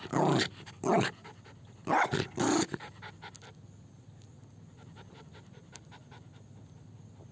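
Indian Spitz barking about five times in quick succession in the first three seconds, then panting softly.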